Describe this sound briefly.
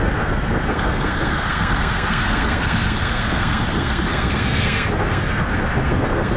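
Steady wind noise on the microphone of a camera carried on a racing bicycle at speed, with road and tyre noise underneath.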